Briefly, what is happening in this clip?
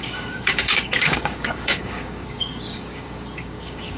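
Starling chirping and clicking, with a few short whistled notes.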